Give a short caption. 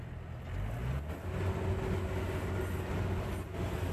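Yanmar AW70V rice combine harvester running, its diesel engine and threshing machinery giving a steady hum.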